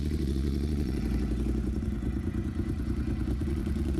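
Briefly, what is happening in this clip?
Ducati Monster 1200S's L-twin engine running through an SC Project slip-on exhaust with the bike standing in neutral.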